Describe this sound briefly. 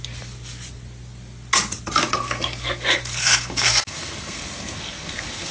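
Scattered sharp clicks and taps against a bathtub, coming in small clusters, over a steady low hum.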